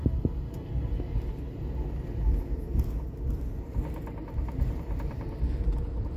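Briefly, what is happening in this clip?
Low, uneven rumble of an airliner rolling along the taxiway after landing.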